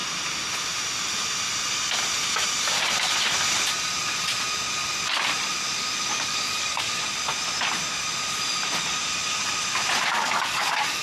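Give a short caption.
Bamboo poles knocking and clattering as they are handled and fitted, in scattered sharp knocks.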